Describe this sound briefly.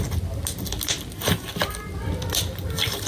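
Hands squeezing, folding and stretching clear slime streaked with red food colouring, giving sharp wet pops and clicks at irregular intervals with a soft squishing crackle in between.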